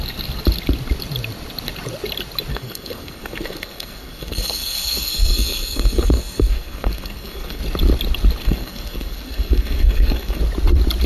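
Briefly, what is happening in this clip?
Scuba diver breathing through a regulator underwater.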